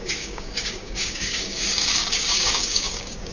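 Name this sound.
instant noodles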